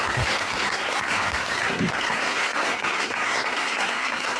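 Audience applauding, many hands clapping steadily, with a brief voice sound about two seconds in.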